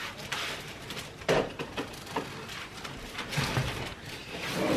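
Handling noises on a wooden tabletop: a sharp knock about one and a half seconds in as an object is set down, then light taps and rustling as a cardboard product box is handled.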